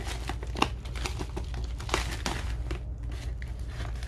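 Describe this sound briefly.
Packing material being crumpled and torn open by hand: irregular crinkling and rustling with short tearing sounds.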